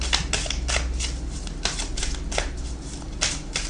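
A tarot deck being shuffled by hand: a run of quick, irregular card clicks and flicks.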